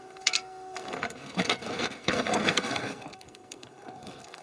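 Volvo ECR18 Electric mini excavator working: a steady hum from its electric drive and hydraulics, with the bucket digging into stony soil, scraping, crunching and clicking about halfway through.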